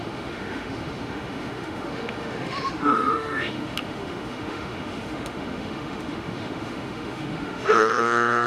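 A farm animal bleating: a short call about two and a half seconds in, then a louder, wavering bleat lasting about two seconds near the end.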